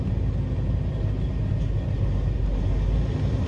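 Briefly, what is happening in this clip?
Peterbilt 389 big-rig diesel engine running at low speed, heard from inside the cab as a steady low rumble.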